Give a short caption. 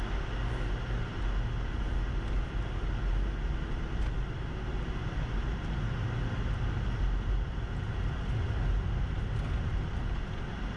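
Car driving on a snow-packed street, heard from inside the cabin: a steady low engine and road rumble.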